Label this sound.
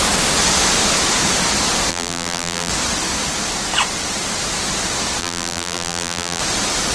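rushing noise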